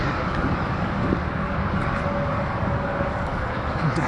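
Steady hiss of road traffic from a nearby street, with a faint steady tone in the second half.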